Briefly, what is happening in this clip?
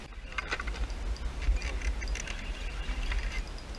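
Low rumble of wind on the microphone, with faint scattered clicks and taps.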